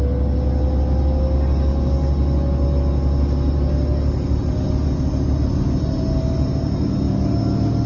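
Inside a 2008 New Flyer DE40LFA diesel-electric hybrid bus under way at speed: steady low rumble of its Cummins ISL diesel and road noise, with a whine from the Allison EP40 hybrid drive slowly rising in pitch as the bus gains speed.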